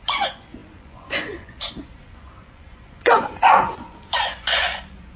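A string of about eight short dog barks and yips, irregularly spaced, with a quicker run of them in the second half.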